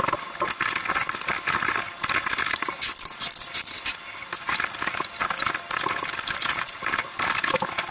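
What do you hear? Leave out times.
Clicks and rattles of a large plastic water bottle being handled and hung on a cord.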